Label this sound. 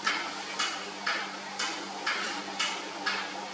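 clock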